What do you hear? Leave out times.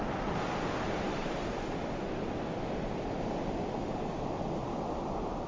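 Ocean surf breaking on a beach.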